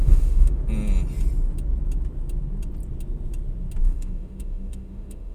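Inside a moving car: low engine and road rumble dying down, with a short burst of noise about a second in. Then, from about one and a half seconds in, the turn-signal indicator clicks steadily at about three clicks a second.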